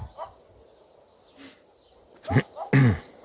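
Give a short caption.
Farm animal calls: a few faint short calls.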